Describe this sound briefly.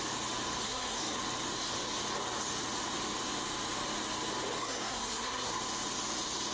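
Double-colour banana-type PU pouring machine running.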